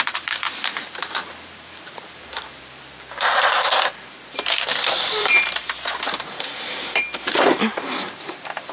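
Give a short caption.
Scattered clicks and taps of a computer keyboard and mouse at a drawing desk.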